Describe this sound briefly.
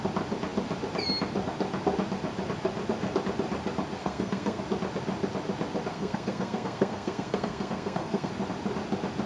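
Plastic box holding a removed prosthetic implant in Ringer's solution, wrapped in a sterile drape, shaken vigorously by hand: a fast, even rustling and shaking noise that keeps up without a break.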